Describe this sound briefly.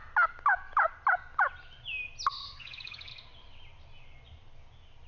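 A Pinhoti Purple Ghost turkey mouth call worked hard.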